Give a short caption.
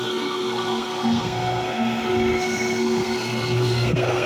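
Eureka Rally Powerline Gold 3948 canister vacuum cleaner running steadily: an even rush of air with a steady hum.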